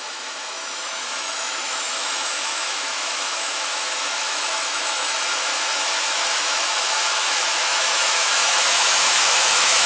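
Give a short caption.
JetCat P120 model jet turbine (33 lb thrust) running with a high-pitched whine and jet roar.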